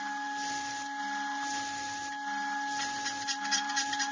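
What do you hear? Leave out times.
Mortising machine plunging its square chisel into hardwood.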